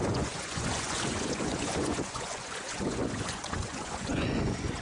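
Rushing river water, with wind buffeting the microphone in uneven gusts.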